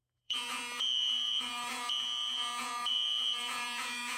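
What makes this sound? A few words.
fire alarm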